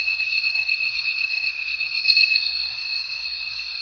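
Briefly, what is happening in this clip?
Bell crickets singing: overlapping high, ringing trills, one steady and lower, the other higher and in short phrases that start and stop.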